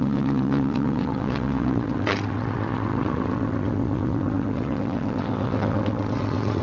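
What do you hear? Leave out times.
Fishing boat's engine running steadily, a constant low drone.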